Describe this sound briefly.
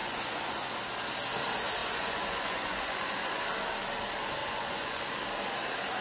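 Dyson DC21 canister vacuum starting up and running steadily, its hard floor tool pushed over a laminate floor sucking up rice and dark debris. A steady rush of air, swelling and easing as the tool moves, with a thin high motor whine over it.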